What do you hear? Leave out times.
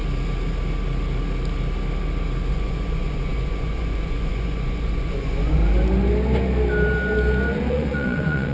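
Bulldozer's diesel engine running steadily.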